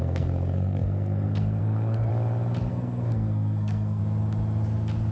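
Pontiac Grand Prix sedan accelerating away under load. Its engine note climbs, then drops in pitch about three seconds in as the automatic transmission shifts up, and pulls on steadily after that.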